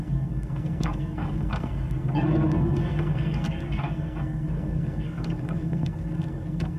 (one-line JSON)
{"title": "waterski machine cable, Vienna", "date": "2011-08-12 12:44:00", "description": "contact mics on the stay cable of the waterski machine", "latitude": "48.21", "longitude": "16.43", "altitude": "158", "timezone": "Europe/Vienna"}